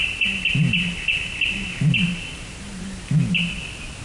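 Evening reedbed animal calls. A high-pitched ticking series starts fast and slows to single notes about a second apart, over a low, rising-and-falling call repeated about every second.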